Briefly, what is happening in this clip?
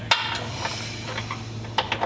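Irregular metallic clicks and clinks of a bolt being worked through steel engine-mount brackets to check their alignment, over a steady low hum.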